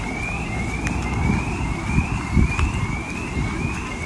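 A bird repeating a short rising whistle about twice a second, over a low rumbling background noise.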